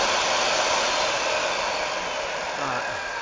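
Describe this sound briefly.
Corded circular saw running free, its blade spinning without cutting: a loud, steady motor whine and blade noise, powered through an inverter from a battery.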